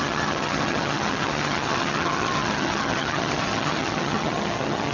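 Ocean surf breaking and washing up onto the beach: a steady rushing noise.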